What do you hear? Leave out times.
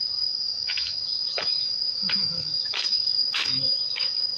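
Insects shrilling with one steady high-pitched tone.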